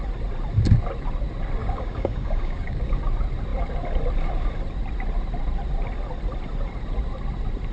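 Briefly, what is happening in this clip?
Muffled underwater rush of river current heard through a GoPro's waterproof dive housing.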